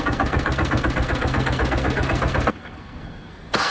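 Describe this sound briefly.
Royal Enfield diesel Bullet's single-cylinder diesel engine running under way, its fast firing pulses steady and loud.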